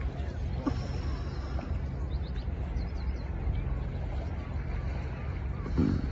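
Open-shore ambience: a steady low wind rumble on the microphone with gentle water lapping among the rocks. There are a few faint high chirps about two and a half seconds in and a brief louder bump near the end.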